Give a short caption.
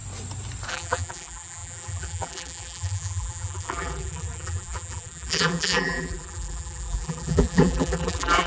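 Handling noises from work on an air-conditioner condenser's wiring and meter leads: scattered clicks and rattles.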